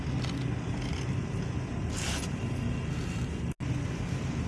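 Steady low background rumble, with a brief rustling scrape about two seconds in and a momentary cut-out near the end.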